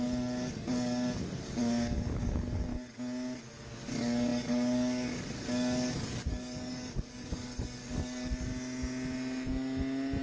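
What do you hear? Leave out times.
Small two-stroke dirt-bike engine at high revs under way, heard from the rider's seat: a high, nearly level engine note that cuts out and comes back briefly about half a dozen times as the throttle is eased or gears change. Wind rushes over the microphone throughout.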